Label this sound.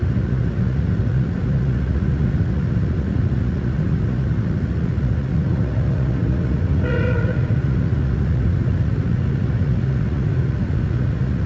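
train horn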